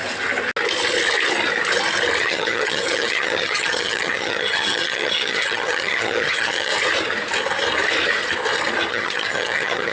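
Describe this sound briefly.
Milk squirting in rapid, rhythmic spurts from a cow's teats, stripped by hand, into the milk and froth in a plastic bucket.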